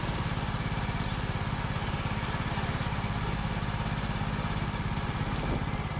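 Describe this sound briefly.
Motorbike engine running at a steady cruise as it rides along, with a rapid even pulse and a hiss of road and wind noise.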